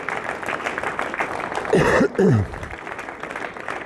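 Audience applauding, a dense steady patter of many hands clapping. About halfway through, a brief loud voice sound falling in pitch stands out over the clapping.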